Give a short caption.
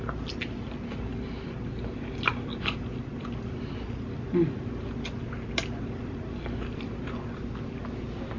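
Close-miked mouth sounds of a person chewing rotisserie chicken.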